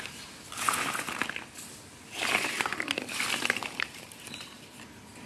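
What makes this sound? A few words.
copra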